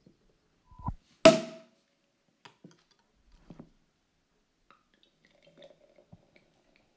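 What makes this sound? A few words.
cork pop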